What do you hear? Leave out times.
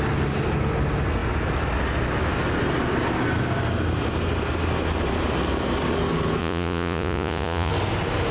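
Diesel farm tractors driving past one after another, their engines making a loud, steady low drone.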